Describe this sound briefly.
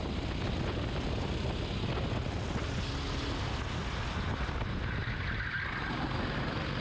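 Rental go-kart engine running at racing pace, its pitch rising and falling as the revs change through the corners, under a heavy, steady rush of noise.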